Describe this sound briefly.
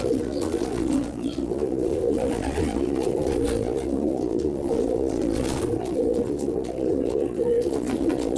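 Domestic pigeons cooing in a loft: many overlapping coos at once, going on steadily without a break.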